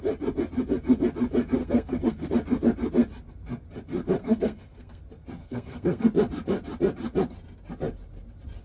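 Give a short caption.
Small hand saw cutting into a wooden stick in quick back-and-forth strokes.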